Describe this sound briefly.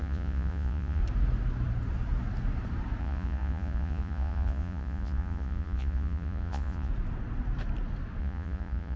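Steady city street ambience: a continuous low traffic rumble with a few faint, scattered clicks.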